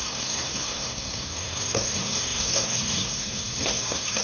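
Greens and onion masala sizzling in hot mustard oil in a steel kadhai, with a perforated steel spoon scraping and knocking against the pan a few times as it stirs.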